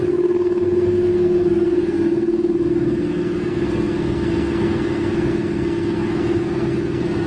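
English Electric 12SVT V12 diesel engine of a British Rail Class 31 locomotive ticking over at idle, heard from inside the locomotive, a loud steady drone with one strong held tone.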